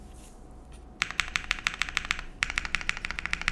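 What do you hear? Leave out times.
Mr. Suit TKL mechanical keyboard typed on fast, with Holy Boba tactile switches lubed with Tribosys 3203, a polycarbonate plate, full foam and PBT keycaps giving a dense run of muted clacks.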